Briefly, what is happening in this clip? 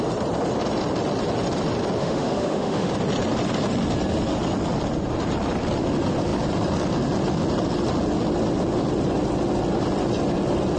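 Suzuki 125cc two-stroke engine of a homemade rail cart running steadily under way, mixed with the steel train wheels rolling along the rails.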